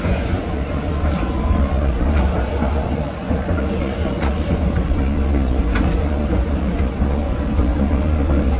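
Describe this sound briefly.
JCB backhoe loader's diesel engine running steadily under load as the backhoe digs soil and swings to load a dump truck, with a few sharp knocks from the working arm and bucket.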